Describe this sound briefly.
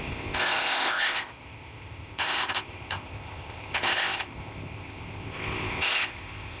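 Farm tractor engine running under load as its front-end loader pushes a combine header along a trailer deck.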